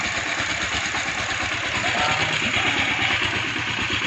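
An engine idling steadily, with faint voices in the background about two seconds in.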